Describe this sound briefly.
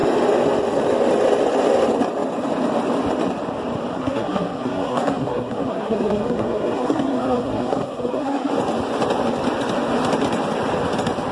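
Continuous rumble and rattle of a small vehicle moving over rough ground, mixed with wind buffeting the microphone.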